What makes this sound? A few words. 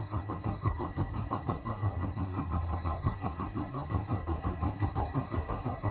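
diesel engine cranking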